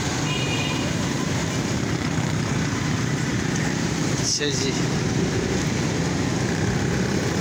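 Steady engine and street-traffic noise heard from the back of a moving motorcycle in busy traffic, with a brief voice about four and a half seconds in.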